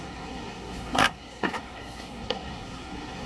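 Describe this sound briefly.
Small clicks, taps and rustles of wires and a small relay being handled and soldered on a desk.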